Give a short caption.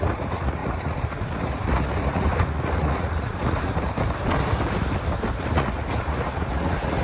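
SE9 passenger train running at speed: a steady rumble of wheels on the rails mixed with wind buffeting the microphone.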